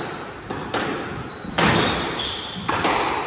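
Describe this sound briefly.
Squash rally.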